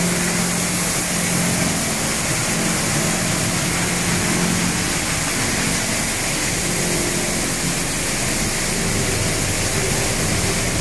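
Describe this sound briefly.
HDPE/LDPE plastic bottle washing line running: a steady industrial noise of motors and processing machinery with a low hum underneath.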